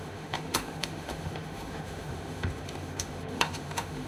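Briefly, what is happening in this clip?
Scattered small clicks and ticks of a screwdriver turning the speaker screws out of a Garrett AT Pro metal detector's plastic control box, at irregular intervals.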